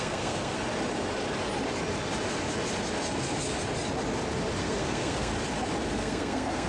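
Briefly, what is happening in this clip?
Enclosed autorack freight cars of a CSX train rolling past close by: a steady, loud rumble of steel wheels on the rails that does not let up.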